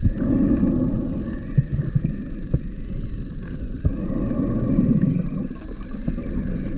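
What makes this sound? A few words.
scuba regulator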